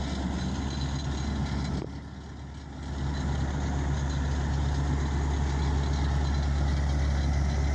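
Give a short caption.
New Holland TR96 combine's diesel engine idling steadily.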